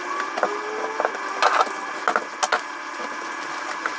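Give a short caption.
Scattered light clicks and taps of a disassembled pistol's slide, barrel and frame being picked up, turned and set down on a cloth-covered table while solvent is dabbed on with a Q-tip, over a faint steady hum.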